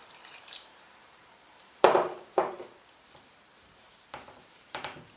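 Water poured from a jug into a pot of bulgur soup, splashing for about a second. Then a wooden spoon stirs the thick soup in a copper pot, in a series of wet sloshing strokes, the two loudest in the middle.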